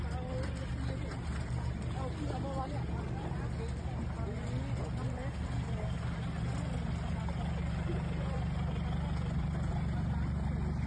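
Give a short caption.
A vehicle engine idling steadily.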